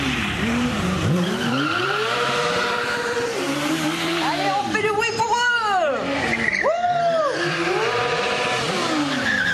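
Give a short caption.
Stunt motorcycle engines revving hard, the pitch rising and falling again and again, with tyre squeal as the rear tyres are spun in smoky burnouts to warm the cold tyres.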